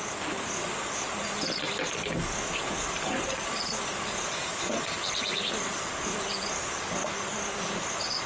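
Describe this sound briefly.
Steady chorus of crickets and other insects, with a fast pulsing high trill and a steady lower drone. Over it, scattered short cracks and crunches from a lioness chewing a warthog carcass.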